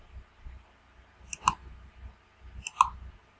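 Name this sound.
computer mouse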